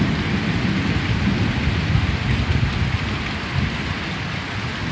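Heavy tropical downpour, a steady, even hiss of rain pouring onto the ground and plants. A low rumble of thunder dies away as it begins.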